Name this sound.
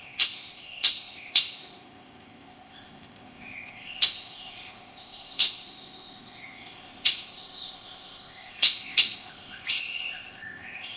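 songbird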